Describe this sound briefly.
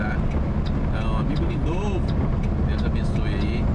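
Mercedes-Benz Atego truck's diesel engine running steadily at cruising speed, heard from inside the cab, with tyre noise from the wet road.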